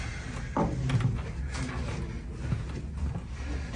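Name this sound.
glass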